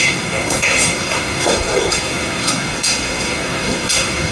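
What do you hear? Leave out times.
Sharp metallic clicks and clinks at irregular intervals: metal hardware and tools knocking against the ceiling fan's housing as it is worked on by hand.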